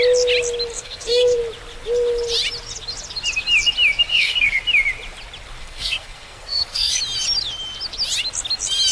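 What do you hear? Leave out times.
Several songbirds calling and singing: a steady mix of chirps, whistles and short runs of repeated notes.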